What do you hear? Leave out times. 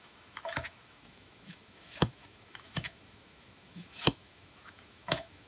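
Stiff board-game cards being flipped through one at a time in the hand, each card giving a short, faint click, about fourteen at uneven intervals.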